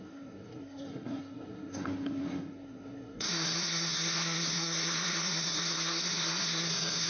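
TIG welding arc on stainless steel pipe striking about three seconds in and then running as a loud, steady buzz with a low hum while a spot tack is made, apparently played back slowed down. Before the arc, only a faint steady hum and a few soft clicks.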